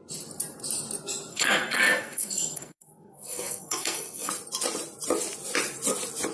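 Steel spoon scraping and clinking against a pressure cooker pot while sugar is stirred into soft cooked rice and dal. The loudest clatter comes about one and a half seconds in, followed later by a run of quick sharp clinks.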